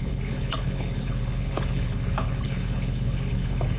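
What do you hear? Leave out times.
Two wooden spoons tossing raw chicken pieces in a soy sauce and vinegar marinade in a glass bowl: wet squelching and sloshing with scattered clicks of the spoons against the bowl, over a steady low hum.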